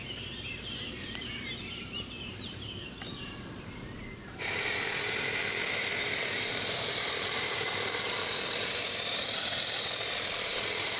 Very soft sound of a railing stimulated by softly scratching its coating with a rock and fingers and by throwing some fallen leafs at it. You can also hear the particular sound of some kind of lawnmower that is surprisingly not unpleasant to the ear.
(binaural: DPA into ZOOM H6)
Serra De Conti AN, Italy, 26 May, 16:24